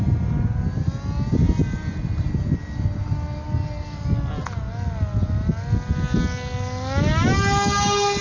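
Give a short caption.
Electric motor and propeller of a 50-inch RC delta wing, a pitched whine that rises and falls as the throttle is worked in flight.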